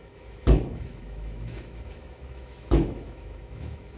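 Two dull thuds about two seconds apart, as a quilted jacket is set down and spread on a pile of clothes on a table.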